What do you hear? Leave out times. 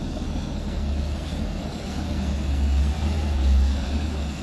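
Diesel engine of a loaded Hino dump truck running as it comes down a dirt slope, a low steady rumble that grows louder as the truck approaches.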